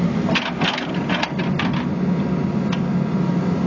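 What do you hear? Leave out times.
New Holland Kobelco E80B midi excavator's diesel engine running steadily.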